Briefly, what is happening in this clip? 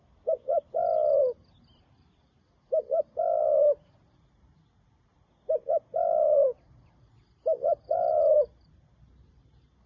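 Spotted dove cooing over and over in short phrases of two or three notes.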